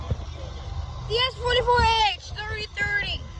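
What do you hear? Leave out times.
Freight train's diesel locomotive rolling past close by.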